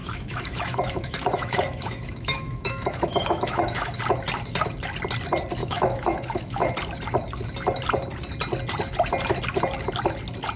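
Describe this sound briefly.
Wire whisk beating liquid in a glass bowl: rapid clinks of the tines against the glass over sloshing liquid.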